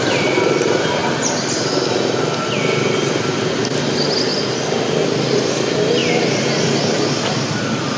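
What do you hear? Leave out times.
Outdoor ambience.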